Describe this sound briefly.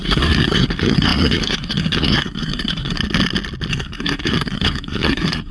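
Loud, steady rumble of wind buffeting and trail vibration on a handlebar-mounted camera's microphone during a fast ride along a dirt forest track.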